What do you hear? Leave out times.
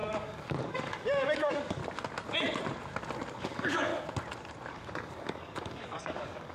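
Players shouting to one another during an arena soccer game, the words unclear, with sharp knocks of the ball being kicked against the hard court and boards and the patter of running feet.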